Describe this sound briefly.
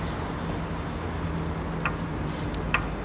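Steady low hum of workshop background noise.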